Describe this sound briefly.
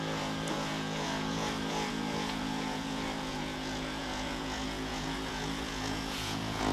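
Handheld percussion massage gun running steadily, its motor humming as the head is pressed against the side of a person's leg.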